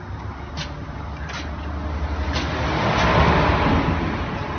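Traffic rumble from a vehicle crossing the bridge overhead, building to a peak about three and a half seconds in and then easing off.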